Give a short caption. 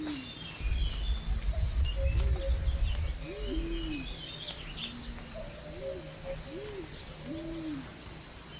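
Forest ambience.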